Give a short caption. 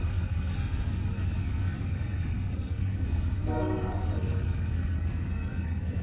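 Passenger cars rolling past at close range with a steady low rumble. The train's horn sounds from the head end.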